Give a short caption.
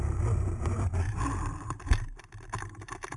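Muffled low rumble and water rush heard through a GoPro's waterproof housing as it is pulled up through the sea, rising and falling in surges.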